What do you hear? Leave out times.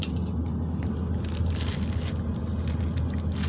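Crinkling and crackling of thin plastic wrapping as a baby squeezes and pulls at a plastic-wrapped packet in her hands, in quick irregular bursts. A steady low hum from the car runs underneath.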